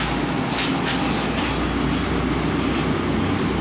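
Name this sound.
massage brush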